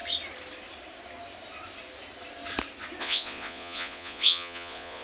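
Alexandrine parakeet giving a handful of short, high chirps scattered a second or so apart, with two sharp clicks between them.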